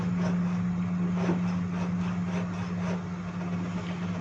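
Hand saw cutting a small block of wood, its strokes coming about twice a second, over a steady low hum.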